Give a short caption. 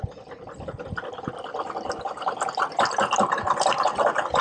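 Outboard motor on an inflatable dinghy running at low speed with a gargling, pulsing exhaust note.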